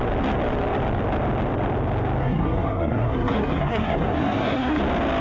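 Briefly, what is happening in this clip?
Enduro motorcycle engine revving up and down continuously as the bike is ridden along a dirt trail, loud on the onboard camera's microphone.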